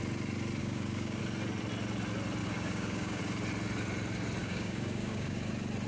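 Motor-driven sugarcane juice crusher running steadily, its rollers and gears turning as cane is fed through.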